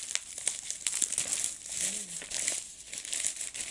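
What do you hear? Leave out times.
Plastic courier mailer bag being torn open and crumpled by hand: continuous crinkling with many sharp crackles.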